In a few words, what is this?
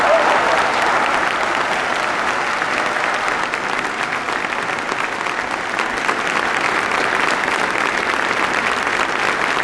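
applause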